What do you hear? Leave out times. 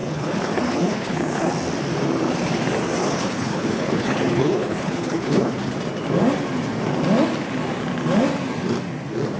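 Classic racing motorcycles running in a pit lane over a steady din of engines.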